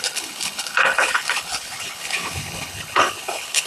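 Kitchen cookware and utensils clinking: a quick cluster of sharp metal clicks about a second in, and one more a little after three seconds.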